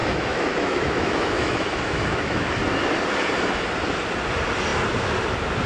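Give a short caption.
Steady rumble and hiss of an electric commuter train running through a railway yard in the distance.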